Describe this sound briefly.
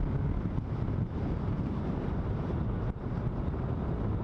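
Wind buffeting the microphone over the steady drone of a Yamaha Aerox scooter's engine at cruising speed.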